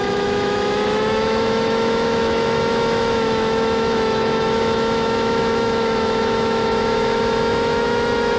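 Diatone FPV250 quadcopter's brushless motors (RCX 1804 2400kv) and 5x3 props whining in flight, heard from on board, over a rushing hiss. The whine steps up slightly in pitch and loudness about a half to one and a half seconds in, then holds steady.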